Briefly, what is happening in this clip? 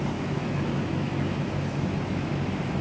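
Dogs wrestling in play.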